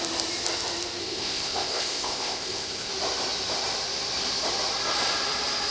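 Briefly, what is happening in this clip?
An electric train moving on a track at the station. Its motor whine rises slightly in pitch over a steady rumble of running noise.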